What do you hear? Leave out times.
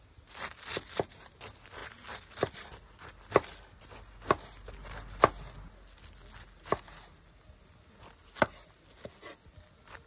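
A knife chopping through a charred, ember-roasted pineapple onto a wooden cutting board.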